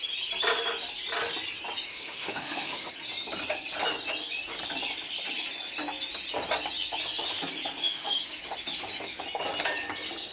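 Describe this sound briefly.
Canaries chirping and trilling without a break, with repeated flutters of wings and light clicks from wire show cages being handled.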